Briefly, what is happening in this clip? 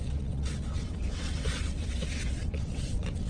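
A paper sandwich wrapper crinkling and rustling in the hands in short irregular bursts while she eats, over a steady low hum.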